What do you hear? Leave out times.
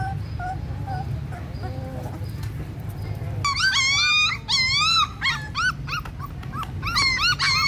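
Young puppies whining and crying.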